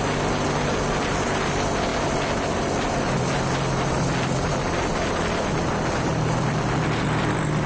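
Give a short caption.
Motorcycle engine running while being ridden.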